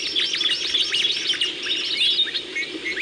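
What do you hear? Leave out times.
A chorus of many birds singing at once: dense, overlapping chirps and rapid trills, with a steady low drone underneath.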